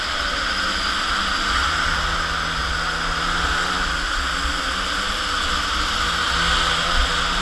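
Onboard sound of a Polini two-stroke mini moto engine running steadily under throttle, with a broad rushing hiss over it.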